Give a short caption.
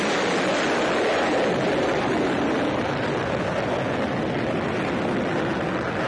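A carrier fighter jet's engines at full power with the afterburner lit on the catapult.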